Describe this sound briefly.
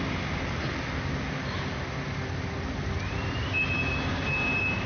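Ambulance engine running as it backs up.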